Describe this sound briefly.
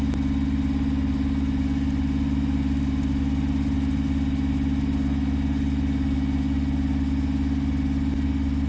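Kitfox light aircraft's engine and propeller running steadily at low power, heard from the cockpit.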